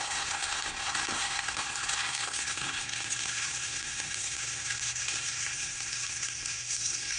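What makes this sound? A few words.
welding arc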